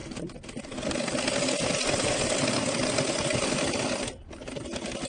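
Black domestic sewing machine stitching a seam through padded, layered fabric. It runs up to speed within the first second, stops briefly a little past four seconds, then starts stitching again.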